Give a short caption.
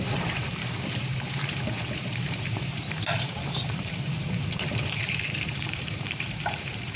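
Marinated chicken pieces deep-frying in hot oil, a steady crackling sizzle.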